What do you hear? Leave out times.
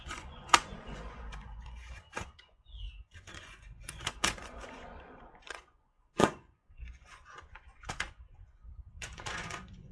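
Plastic clips of a laptop's bottom cover clicking loose one after another as the panel is pried off by hand, with scraping and rattling of the plastic case in between.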